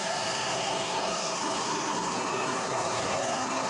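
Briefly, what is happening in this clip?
Robot vacuum cleaner running: a steady motor hum with a whine and a few steady tones.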